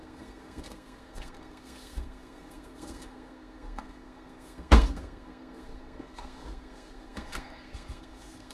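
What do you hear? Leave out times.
Handling noises from unpacking and turning a full-size football helmet: scattered light knocks and rustles.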